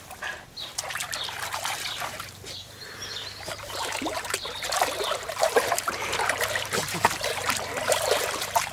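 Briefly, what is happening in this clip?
Shallow water in a paddling pool splashing and sloshing irregularly as a dog wades and noses about in it, with a person's bare feet moving in the water too.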